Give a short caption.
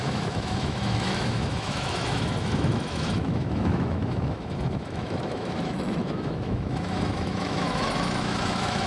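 Radio-controlled model car running over asphalt, heard from a camera mounted on it: a steady motor whine over tyre and road rumble.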